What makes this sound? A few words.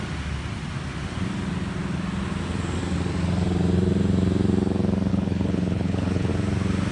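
vehicle engine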